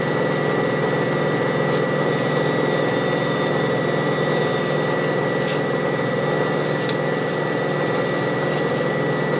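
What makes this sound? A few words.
wire wheel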